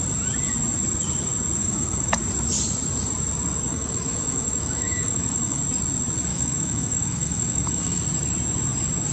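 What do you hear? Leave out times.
Steady high-pitched insect drone, with a few short rising chirps scattered through it and a constant low rumble of background noise.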